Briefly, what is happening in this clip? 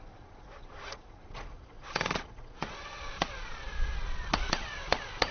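Cordless drill driving a screw into a wooden fence post.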